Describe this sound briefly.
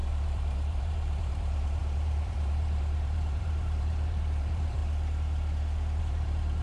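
Cessna 152's four-cylinder Lycoming engine running steadily.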